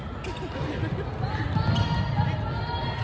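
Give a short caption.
Indoor ultimate frisbee on a sports hall's wooden floor: trainers squeaking and footsteps thudding as players run, with players calling out. The hall adds echo.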